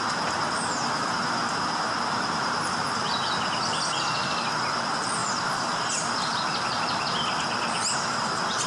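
Several wild birds chirping and giving short falling whistles, busier in the second half, over a steady high insect buzz and outdoor background noise.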